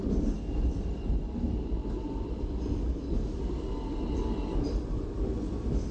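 Hong Kong double-decker electric tram running along its street track, heard on board as a steady low rumble of wheels on rails and the running gear.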